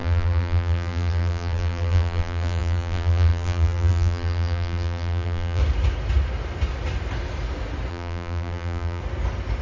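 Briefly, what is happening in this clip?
Soviet-built M62 (ST44) diesel locomotive running light, its two-stroke V12 diesel giving a deep, steady drone that slowly fades as the locomotive pulls away into the distance.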